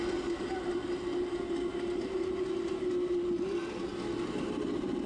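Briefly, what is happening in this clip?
The electric motor of a Razor Crazy Cart ride-on kart whining steadily as it drives along.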